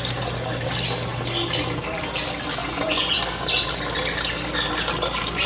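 Water pouring from an outlet pipe into a glass aquarium tank, trickling and splashing unevenly. A low hum stops about two seconds in.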